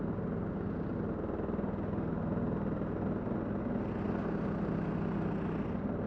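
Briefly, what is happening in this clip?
Petrol engines of a Husqvarna LTH 174 riding lawn tractor and its towed ATV flail mower, running steadily while cutting grass.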